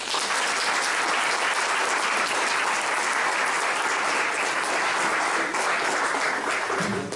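Audience applauding: a steady round of clapping that starts at once and dies away near the end.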